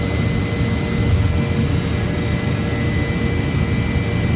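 Steady mechanical hum, a low rumble with a thin, constant high whine over it, running evenly without change.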